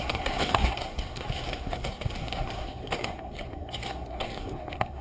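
Irregular sharp clicks and knocks from a puppy running about with a GoPro strapped to her in a homemade dog mount. The clicks are loudest and densest in the first second, then thin out.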